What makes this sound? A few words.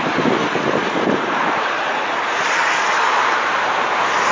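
jet aircraft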